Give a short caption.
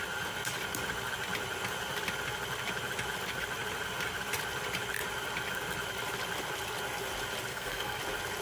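A KitchenAid Ultra Power stand mixer switched on and running steadily, its flat paddle beater churning a creamy sugar paste in a stainless steel bowl, with a few light clicks. This is the creaming stage of sugar cookie dough, just before the eggs go in.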